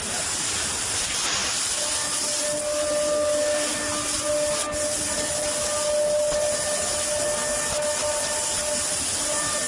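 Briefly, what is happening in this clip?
IPG 2 kW fiber laser cutting machine cutting 5 mm stainless steel plate.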